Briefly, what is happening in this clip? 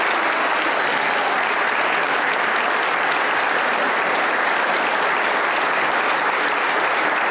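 Audience applauding.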